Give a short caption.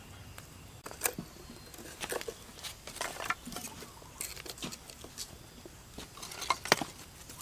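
Small kindling fire catching inside a clay stove.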